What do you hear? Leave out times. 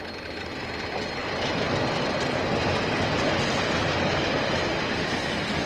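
KiwiRail freight train passing with a line of container wagons.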